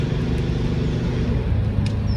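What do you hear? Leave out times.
A steady low engine hum, like a vehicle running, with a few faint clicks early on.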